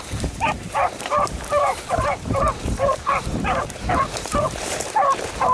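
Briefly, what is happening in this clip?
Beagles baying while trailing a rabbit.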